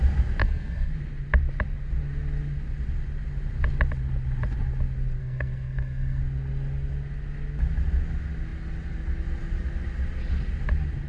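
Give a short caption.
Mazda2's 1.5-litre four-cylinder engine heard from inside the cabin at speed on a wet track, droning at fairly steady revs that shift now and then, over a low road and tyre rumble.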